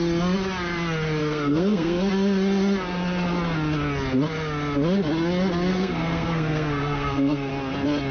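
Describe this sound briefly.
Kawasaki KX125 motocross bike's 125 cc single-cylinder two-stroke engine ridden hard, its pitch climbing and falling over and over as the throttle opens and closes through the gears.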